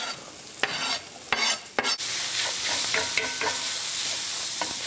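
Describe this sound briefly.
Chopped mushrooms going into a hot oiled skillet with onions: a few knocks and scrapes of a utensil.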